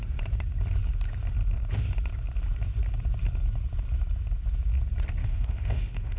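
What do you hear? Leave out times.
Two-wheel-drive Toyota 4Runner racing on a dirt oval, heard from inside the cab: loud engine and drivetrain rumble with constant rattling and clatter.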